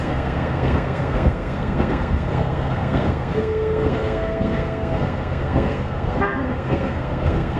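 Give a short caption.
Diesel railcar running at speed, heard from inside the carriage: a steady low engine drone under the rumble of the wheels on the rails, with occasional light clicks from the track.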